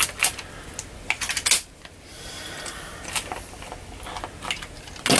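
Metal clicks and clinks from a Master Lock M15 padlock being handled with a tension wrench and rake pick in its keyway: a few light clicks in the first two seconds and a louder clatter about five seconds in.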